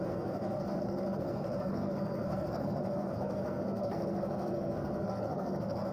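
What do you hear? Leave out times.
Small-block Chevy V8 in a Camaro bracket car idling steadily, heard from inside the car's cabin.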